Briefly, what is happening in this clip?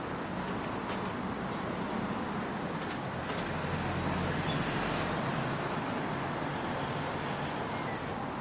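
Steady motor-vehicle and traffic noise from around a ferry terminal.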